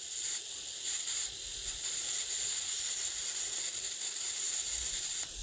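Dual-arc plasma lighter running with a steady electric hiss, then cutting out on its 10-second automatic timeout near the end.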